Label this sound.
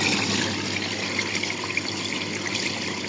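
washing machine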